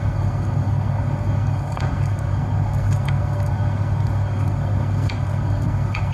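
A metal blade cutting through baked macaroni béchamel in a glass baking dish: soft squishing, with a few sharp clicks as the blade knocks the glass. The loudest click comes near the end.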